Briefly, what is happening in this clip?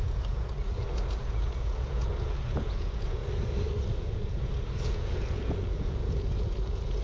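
Wind rushing over a GoPro's microphone on a moving bicycle: a steady, loud low rumble with a few faint ticks.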